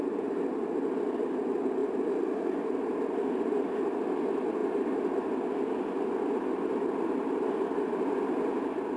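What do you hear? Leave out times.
Freight train passing.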